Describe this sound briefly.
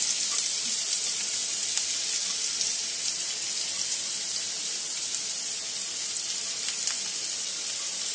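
Sliced onions, green chillies, garlic and curry leaves sizzling in hot oil in a non-stick kadai. The sizzle starts loud as they go into the oil and settles to a steady frying hiss, with two brief sharp clicks along the way.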